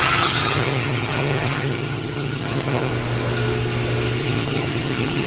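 Steady mechanical hum from a Ford Mustang GT just switched on: a constant low drone with a few steady higher tones above it.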